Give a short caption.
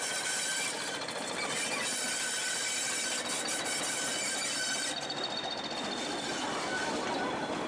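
British Rail Class 20 diesel locomotive D8020 shunting a rake of tank wagons and vans past at low speed. Its English Electric diesel engine is running and the steel wheels squeal on the curving track.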